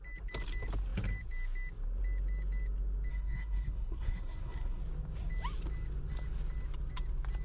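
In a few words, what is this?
car engine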